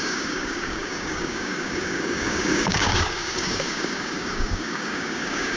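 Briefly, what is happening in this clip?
Whitewater rapids running steadily around a kayak at high flow, heard close up from a camera on the boater.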